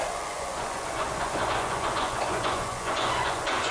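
A spatula scraping and tapping as pieces of fried pork are served onto a paper plate: a string of light, irregular clicks and scrapes.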